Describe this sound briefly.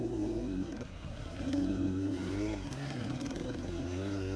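Dirt bike engine heard from the rider's own bike on a trail ride, its pitch rising and falling as the throttle is opened and eased off several times.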